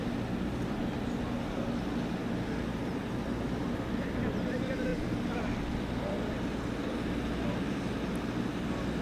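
Steady low mechanical hum with outdoor background noise, unchanging throughout.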